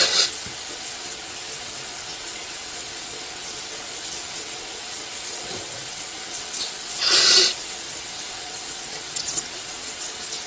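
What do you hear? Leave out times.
Shower running: a steady hiss of falling water.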